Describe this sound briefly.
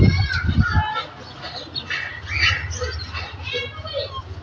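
Pigeons moving about a loft, with bursts of wing flapping as they fly up and land on a perch, over many short, high bird chirps throughout.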